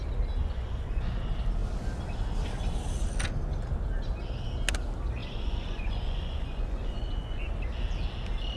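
Outdoor ambience of songbirds singing in repeated short chirping phrases over a steady low rumble. Two sharp clicks about a second and a half apart near the middle.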